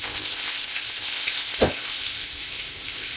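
Chopped onions sizzling in hot oil with fennel seeds in a frying pan, with one sharp knock of the wooden spoon against the pan about one and a half seconds in as stirring begins.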